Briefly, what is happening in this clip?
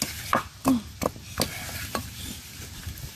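Pestle pounding chili and garlic in a stone mortar.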